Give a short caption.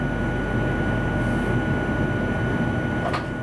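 Inside an electric train's driver's cab.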